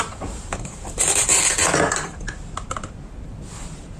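Velcro strip tearing apart as the two halves of a plastic toy kiwi are pulled open, one rip about a second long, with a few light plastic clicks before and after.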